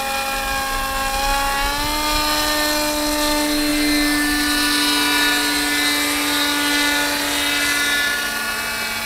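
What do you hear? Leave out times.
Paramotor engines and propellers running overhead as powered paragliders fly past.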